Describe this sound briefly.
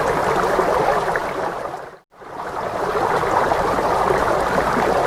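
Running water, a steady trickling rush.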